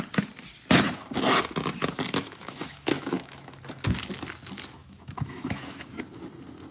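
Packaging of a boxed collectible figure being handled: the packing material crinkles and crackles. The loudest sharp crackles come in the first second and a half, followed by quieter, scattered handling noises.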